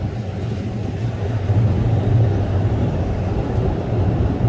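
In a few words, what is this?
wind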